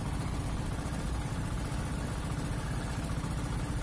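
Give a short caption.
Outrigger fishing boat's engine running steadily under way, a constant low drone.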